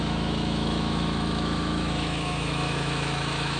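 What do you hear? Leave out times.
Ride-on lawn mower engine running steadily at working speed.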